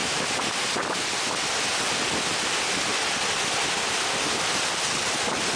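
Ocean surf washing and breaking, a steady rush, with wind buffeting the microphone.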